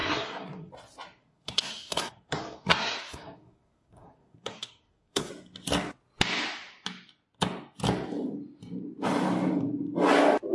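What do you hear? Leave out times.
Small neodymium magnet balls clicking and clacking as they snap together into strips and blocks, with stretches of rattling as rows of balls slide and settle.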